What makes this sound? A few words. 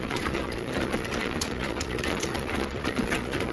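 mahjong tiles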